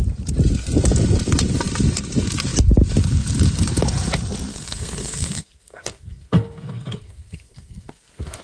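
Wind buffeting the microphone over a crackling wood fire, with a heavy knock about two and a half seconds in. A little past halfway the rumble cuts off suddenly, leaving a quieter stretch with a few clicks.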